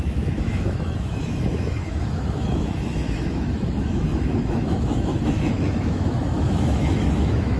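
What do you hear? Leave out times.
Double-stack intermodal freight train's container well cars rolling past close by: a steady, loud rumble of steel wheels running on the rails.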